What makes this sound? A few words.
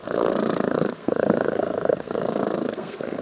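cat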